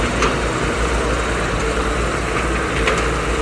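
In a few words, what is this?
excavator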